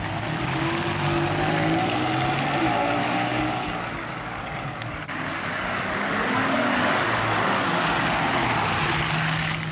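Volga Siber with a swapped-in Honda J32A 3.2-litre V6 accelerating, the engine climbing in pitch twice, under heavy road and wind noise.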